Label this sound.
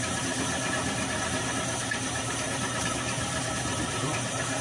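milling machine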